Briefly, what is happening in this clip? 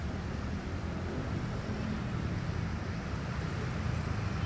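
Steady low rumble of traffic noise.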